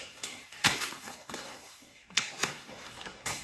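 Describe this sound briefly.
Paper envelope being torn open and a greeting card slid out of it: an irregular run of crisp paper rustles and tears.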